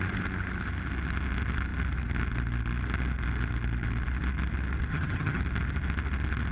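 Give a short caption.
Arctic Cat snowmobile engine running steadily at trail-riding speed.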